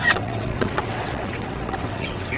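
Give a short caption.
Camera shutter clicks.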